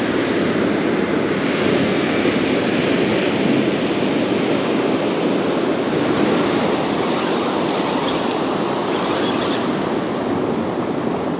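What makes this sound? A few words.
ocean surf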